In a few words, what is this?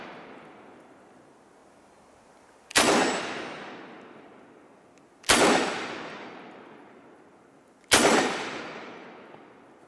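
revolver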